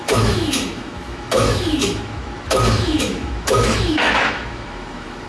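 Metal clanking in an engine bay: four sharp knocks a little over a second apart, each followed by a lighter second knock and a ringing that falls in pitch.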